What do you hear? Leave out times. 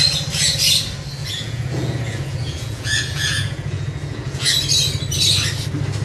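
African lovebird chicks calling: clusters of short, high-pitched raspy chirps and squawks that come and go throughout, over a steady low hum.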